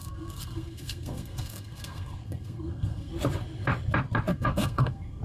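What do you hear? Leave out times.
Kitchen knife cutting onion on a cutting board.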